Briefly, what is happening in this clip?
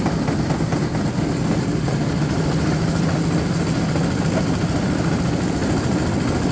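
Railcart's small engine running steadily as the cart rolls along the rails.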